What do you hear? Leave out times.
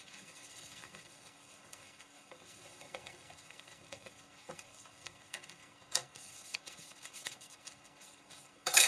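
Handheld angle grinder running steadily against a metal bar, grinding its edge.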